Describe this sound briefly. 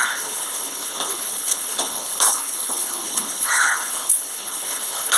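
A metal perforated ladle stirring brinjal curry in an aluminium kadai, scraping and tapping against the pan a few times over the steady sizzle of the gravy simmering.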